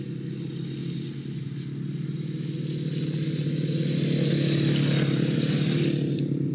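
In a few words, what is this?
motorcycle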